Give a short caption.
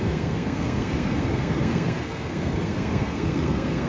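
Low rumbling wind noise on the microphone while the camera is moved about.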